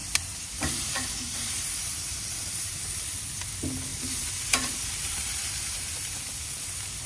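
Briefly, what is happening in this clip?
Food sizzling as it cooks, a steady hiss, with scattered sharp clicks of a cooking utensil as the food is stirred.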